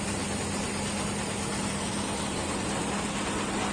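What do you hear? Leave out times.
New Holland combine harvester running steadily with its wheat header and reel cutting alfalfa: a constant loud machine drone with a steady low hum.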